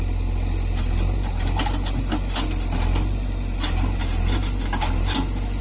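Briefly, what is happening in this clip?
Diesel engine of a JCB backhoe loader running steadily under work.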